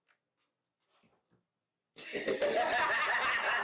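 Two women bursting into loud laughter together about two seconds in, after a near-quiet stretch.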